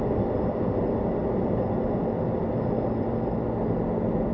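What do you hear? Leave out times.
Cirrus SR20's engine at idle, heard inside the cockpit during the landing flare, with a steady high warning tone, typical of the stall warning horn, sounding in two stretches.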